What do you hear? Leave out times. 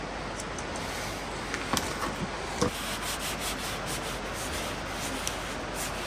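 Steady rush of the Trask River flowing.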